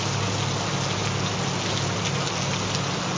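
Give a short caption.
Steady gentle rain, an even hiss of falling drops, with low steady tones humming underneath: the added frequency tones of a binaural-beat track.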